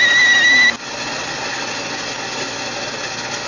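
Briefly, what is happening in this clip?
Stovetop kettle whistling at the boil, its single high whistle creeping slowly up in pitch.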